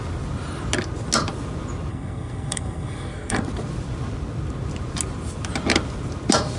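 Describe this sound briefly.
Socket wrench tightening the flange nuts of a freewheeling hub, a little at a time in a cross pattern.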